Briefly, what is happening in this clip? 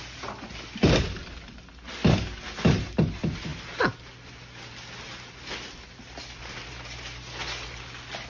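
Footsteps and knocks from someone walking in through a door across a plastic-sheeted floor.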